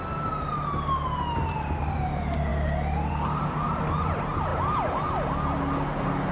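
Emergency vehicle siren: one slow wail falling in pitch for about three seconds, then switching to a fast yelp of about three up-and-down sweeps a second, over a low steady drone.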